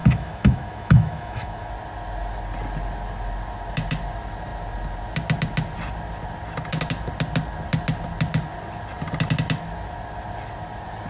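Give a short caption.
Keypad buttons on a handheld IPC/CCTV tester being pressed, clicking in quick clusters of two to five presses with short pauses between.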